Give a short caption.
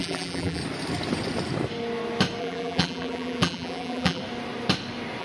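Firefighters forcing a door, driving a pry bar with a hammer.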